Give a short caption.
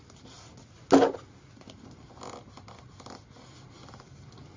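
Paper and card stock being handled and pressed down on a cutting mat: soft rustling and scraping.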